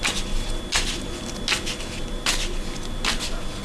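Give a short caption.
A small deck of cards being shuffled in the hands.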